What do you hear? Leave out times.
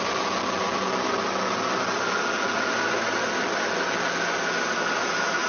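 Tiger Moth biplane in flight.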